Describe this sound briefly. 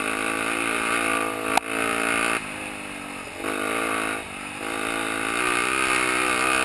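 Honda XL 125 R's single-cylinder four-stroke engine running under way on a dirt track, heard from the onboard camera. Its pitch rises and falls with the throttle.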